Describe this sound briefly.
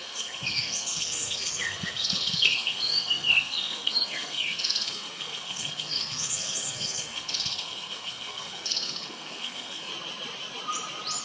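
Birds chirping and calling.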